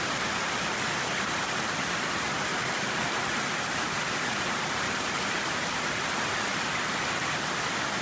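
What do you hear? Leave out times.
Steady rush of a small waterfall pouring over rock, an even unbroken wash of water noise.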